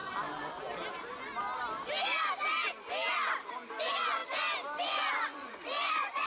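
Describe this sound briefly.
A group of young children shouting and cheering together as a team, many high voices overlapping.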